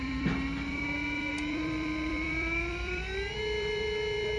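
Krones servo motor with built-in drive, free-running on a test run after repair: its electric whine rises steadily in pitch for about three and a half seconds as it speeds up, then holds steady.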